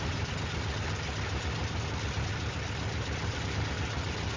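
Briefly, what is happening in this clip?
Bristol Hercules fourteen-cylinder, two-row sleeve-valve radial engine running steadily on its test stand, turning its propeller.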